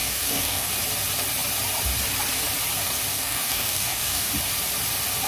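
Meat frying in a pan on the stove, a steady sizzling hiss, with a soft knock about halfway through.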